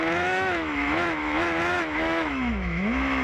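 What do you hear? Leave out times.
Formula SAE race car's engine, recorded onboard, revving up and down over and over as the car accelerates and slows through a tight cone course.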